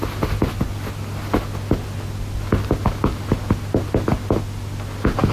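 An irregular run of sharp clicks and taps made by a person to catch a kitten's attention, a few at first and then coming in quick clusters from about halfway through. A steady low hum runs underneath.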